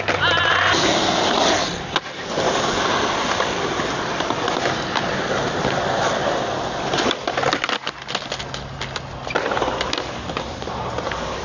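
Skateboard wheels rolling on a concrete skatepark, broken by several sharp clacks of the board hitting the concrete, the loudest about one and a half seconds in and a cluster of them between six and a half and nine and a half seconds in.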